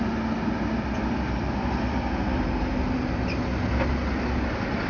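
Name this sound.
diesel engine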